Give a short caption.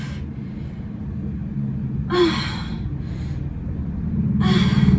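A woman breathing hard from exertion.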